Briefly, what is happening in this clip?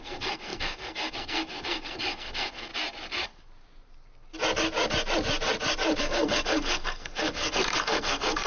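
Bahco Laplander folding saw cutting through wood by hand, in quick, even back-and-forth strokes.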